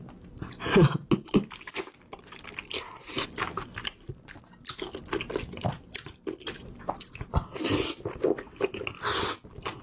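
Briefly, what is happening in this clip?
Close-miked, wet chewing and lip-smacking of a sauce-coated meat dish, with many short sticky clicks and smacks coming at an uneven pace.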